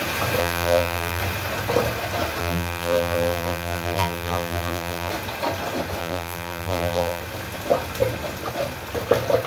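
Kitchen cooking noise: a steady watery hiss with scattered light clinks of utensils.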